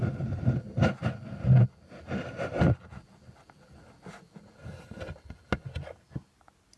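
Handling noise from a handheld phone: irregular rubbing, rustling and knocks on the microphone. The loudest is a sharp knock about two and a half seconds in, and the noise thins to a few scattered clicks and stops about a second before the end.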